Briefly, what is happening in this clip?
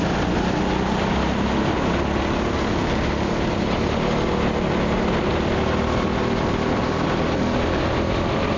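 Racing kart engine running under load, heard on board, its pitch rising and falling as the kart accelerates out of and slows into the corners.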